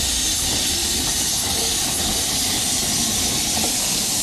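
Steady hiss of escaping steam from the steam locomotive 6201 Princess Elizabeth, an LMS Princess Royal Class Pacific, as it moves slowly past.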